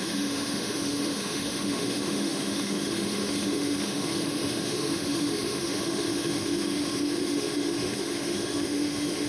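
Toilet cistern refilling through its fill valve: a steady rush of water into the tank with a faint hum underneath.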